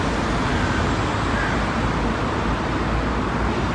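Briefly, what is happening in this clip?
Steady low rumbling background noise with no distinct events, of the kind heard from distant road traffic.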